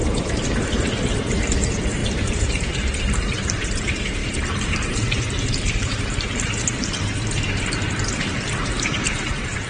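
Water dripping and trickling: many small drips over a steady wash of running water.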